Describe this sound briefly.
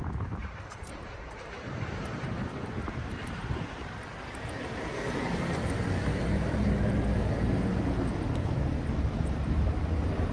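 Outdoor city noise.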